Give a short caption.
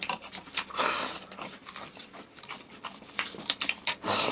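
People chewing food, with a few short slurps of noodles and scattered small clicks.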